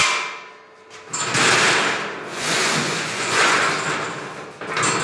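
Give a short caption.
Hand hammer striking the edge of a sheet-steel cot panel held in a spring clamp: repeated metal-on-metal blows, some single and some in quick runs, each with a short ringing clang.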